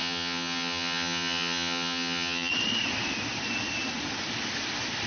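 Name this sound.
sea waves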